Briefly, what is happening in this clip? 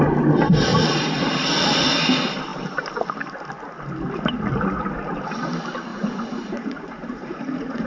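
Scuba diver breathing through a regulator underwater: a short hiss on each inhale.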